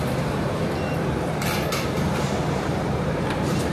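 Steady background din of a busy indoor food court: a constant low hum under a general noise, with two short clatters, one about one and a half seconds in and one near the end.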